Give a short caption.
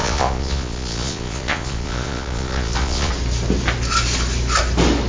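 Room tone: a steady low hum with a few faint scattered knocks and rustles.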